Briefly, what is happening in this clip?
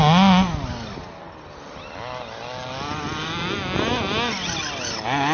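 Two-stroke petrol engine of a 1/5-scale RC buggy revving up and down as it is driven.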